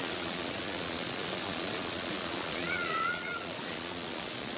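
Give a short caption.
Waterfall pouring onto rock into its plunge pool: a steady rush of falling water.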